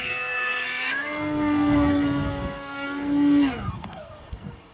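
Electric motor and propeller of a 1700 mm foam PA-18 Super Cub RC plane whining in flight. The pitch steps up a little about a second in, holds, then falls away steeply near the end as the power comes off.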